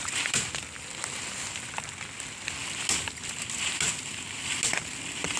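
Machete chopping at dry bamboo: a string of sharp, irregular hacks, some louder than others.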